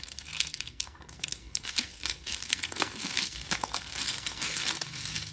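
Clear plastic shrink-wrap being peeled and crinkled off a phone box by hand: a dense, irregular crackling, loudest in the middle.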